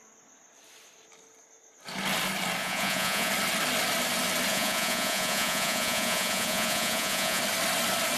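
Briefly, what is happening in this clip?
Model seven-cylinder radial four-stroke glow engine running with its propeller spinning.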